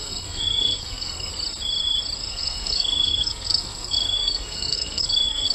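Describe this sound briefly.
Night-time insect ambience: crickets chirping in a rapid, steady pulse.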